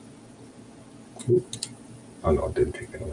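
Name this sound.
clicks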